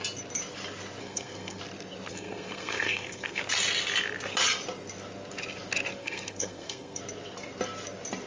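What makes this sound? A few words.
spoon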